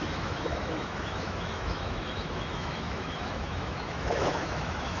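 Steady rush of water flowing through concrete tilapia raceways fed by running water, with a few faint bird chirps.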